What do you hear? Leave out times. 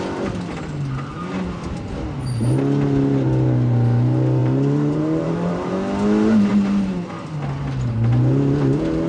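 Rally car engine heard from inside the cabin, its revs climbing and dropping repeatedly as it accelerates, changes gear and slows for corners.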